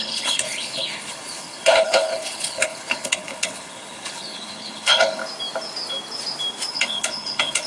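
Click-type torque wrench checking the clutch pressure-plate bolts: three sharp metallic clicks that ring briefly, about two and three seconds apart, each as a bolt reaches its set torque. Lighter ticks from the wrench's ratchet come between them.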